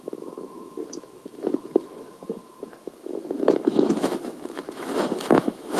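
Stomach gurgling and bubbling from soda just chugged: soft, irregular gurgles, then louder, sharper bursts from about three and a half seconds in.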